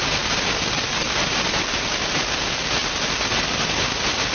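Steady hiss of the recording's background noise, even and unchanging, with no other sound.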